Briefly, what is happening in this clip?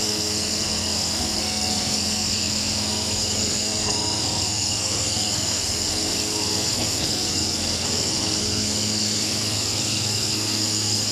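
Steady, loud machinery noise, likely the blower of a dry-bulk powder tanker unloading: a strong high hiss over a low hum, unchanging throughout.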